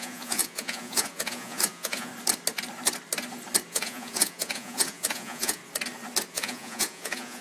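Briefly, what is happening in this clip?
Automatic pot labeling line running at 5000 pots per hour, feeding nested plastic plant pots from a stack.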